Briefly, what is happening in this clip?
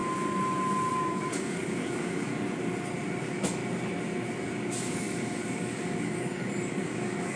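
Automatic tunnel car wash running: a steady rush of water spray and cloth mitter strips washing over the vehicle, heard through the car's glass.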